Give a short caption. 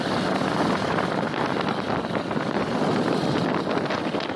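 Motorcycle engine running while riding, with wind rushing over the microphone and brief voices now and then.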